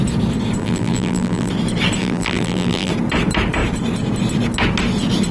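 Chalk writing on a chalkboard: a few faint scratches and short sharp taps of the chalk against the board, some in quick succession, over a faint steady hum.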